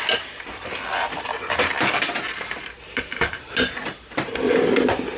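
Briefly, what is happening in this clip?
Electric hand mixer beating cream cheese.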